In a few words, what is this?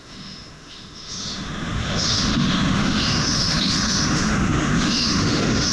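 bird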